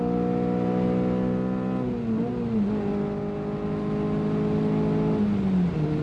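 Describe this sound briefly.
Honda Civic's built 2.1-litre K20 four-cylinder with an Invidia N1 exhaust, heard from inside the cabin, accelerating through the gears.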